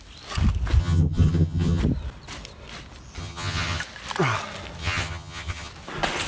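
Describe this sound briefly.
Shovel scraping and loose soil crunching as earth is thrown onto and packed around the base of a wooden gate post.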